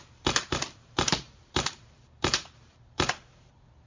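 Paintball gun firing a string of shots, sharp pops coming quickly at first and then further apart, the last about three seconds in.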